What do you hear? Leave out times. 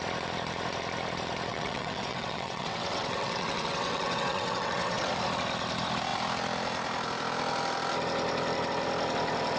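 Classic Victa two-stroke lawn mower engine running steadily.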